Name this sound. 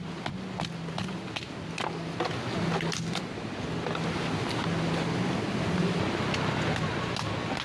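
hatchet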